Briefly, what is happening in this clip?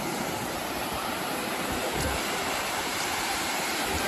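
Ocean surf: waves breaking and washing in as a steady rush of water, with a low rumble underneath.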